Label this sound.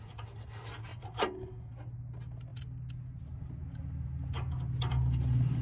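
oxygen sensor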